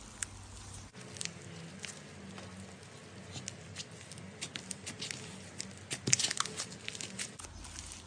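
Hand-squeezed, poked and stretched slime making scattered small crackles and clicks, with soft squishing in between.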